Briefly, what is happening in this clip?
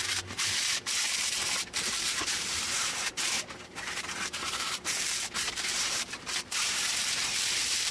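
Sandpaper rubbed by hand over painted wooden boards in quick back-and-forth strokes with brief stops, wearing the paint down to give the sign a weathered look.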